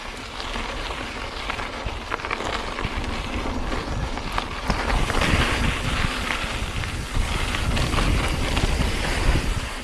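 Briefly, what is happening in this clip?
Wind rushing over the camera microphone and rumbling trail noise from a mountain bike riding downhill on a dirt trail.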